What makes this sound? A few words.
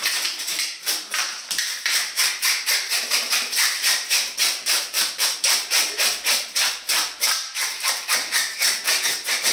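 tapping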